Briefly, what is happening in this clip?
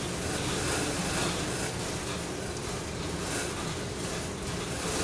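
Ground beef mixture being kneaded by hand in plastic gloves in a stainless steel bowl: steady squishing and rustling.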